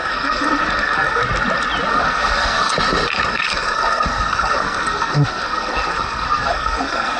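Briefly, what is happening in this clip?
Underwater sound picked up through a dive camera housing.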